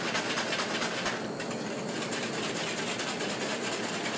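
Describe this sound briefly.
Wire whisk beating lime custard in a stainless steel bowl set in a bowl of ice: a fast, steady clatter of metal wires against the metal bowl as the cooked custard is chilled.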